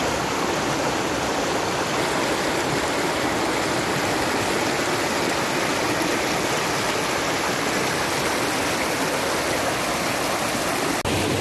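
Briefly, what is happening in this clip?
River water rushing steadily.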